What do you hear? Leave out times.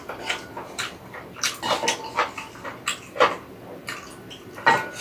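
Close-up eating sounds of soupy ramen and rice cakes.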